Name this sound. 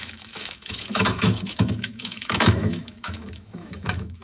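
freezer basket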